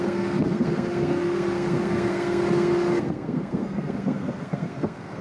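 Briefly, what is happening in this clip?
Heavy-lift ship crane machinery running during a lift: a steady mechanical hum over a hiss.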